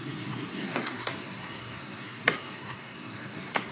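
Sharp, irregular clicks from handling the phone, three close together about a second in and two louder ones later, over a steady hiss of storm wind.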